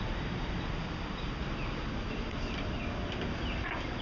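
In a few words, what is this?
traffic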